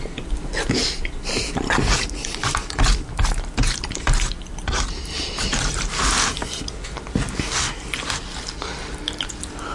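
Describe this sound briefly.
Close-miked chewing of a mouthful of soft lasagna, wet and irregular, with occasional sharp clicks.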